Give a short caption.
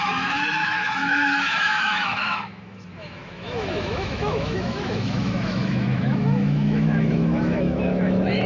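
Tyres squealing continuously as an Infiniti G-series sedan spins donuts.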